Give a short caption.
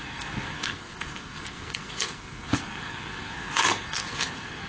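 Stiff printed card being handled by hand, pieces pressed out of a die-cut sheet and folded.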